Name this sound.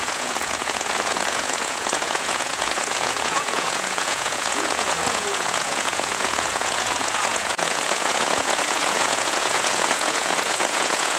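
rain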